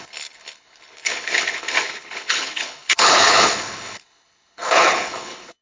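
Metal heater parts being handled and fitted: short bursts of clatter and scraping from the wire fan guard and sheet-metal housing. The loudest is a sudden knock a little past halfway.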